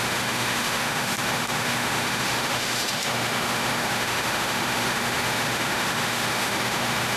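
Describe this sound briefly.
Steady background hiss with a faint constant hum, broken by a few brief rustles and taps from handling paper and a paintbrush at a table.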